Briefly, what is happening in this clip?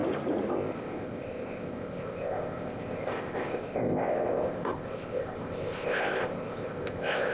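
Hand tools handled under a car: scattered metallic clicks and knocks of a socket, extension bar and ratchet being picked up and fitted to a filter housing cap.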